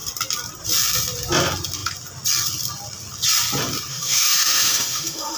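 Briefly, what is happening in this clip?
A spatula stirring and scraping through shrimp in a thick sauce in a pan, in several uneven strokes.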